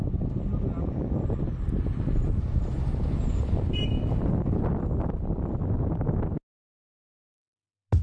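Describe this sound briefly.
A vehicle on the move, with steady, loud engine and road noise heaviest at the low end.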